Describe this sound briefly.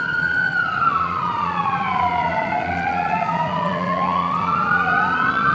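Emergency vehicle sirens wailing in slow rising and falling sweeps.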